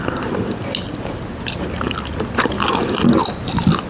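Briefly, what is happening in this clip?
A person chewing and biting rotisserie chicken.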